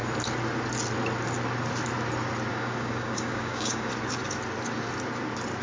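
A man chewing a mouthful of hamburger, with a few faint wet mouth clicks, over a steady low hum.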